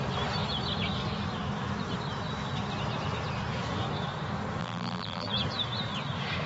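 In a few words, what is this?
songbird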